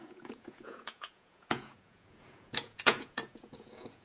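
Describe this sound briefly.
Small stationery items being picked up and set down on a wooden desk: scattered clicks and light knocks.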